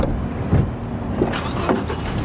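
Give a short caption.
Car engine idling with a steady low hum while people climb into the car: a series of knocks and thumps.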